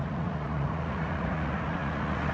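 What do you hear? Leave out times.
CAF Urbos 100 trams running past on the tram line, mixed with cars passing on the road alongside: a series of swells of rolling and tyre noise that rise and fade.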